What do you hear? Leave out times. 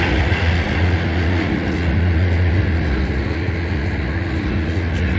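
Steady low mechanical drone with a constant hum that does not change.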